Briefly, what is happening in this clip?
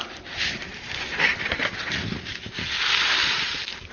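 A paper seed packet of parsley seed being handled and opened, crinkling in small crackles.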